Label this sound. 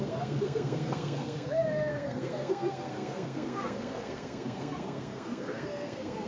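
crowd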